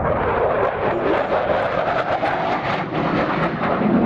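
Fast jet fighter's engine running loud during an aerobatic pass: a steady, dense rushing noise with a crackle through it.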